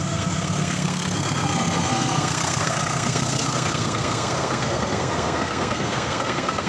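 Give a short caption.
A diesel-hauled freight train of Pertamina tank wagons rolling past very close, a loud continuous rumble with wheels clattering over the rail joints.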